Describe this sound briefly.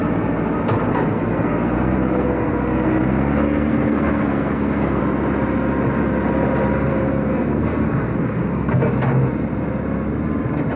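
Diesel engines of a Sumitomo hydraulic excavator digging and a small crawler dump truck running together.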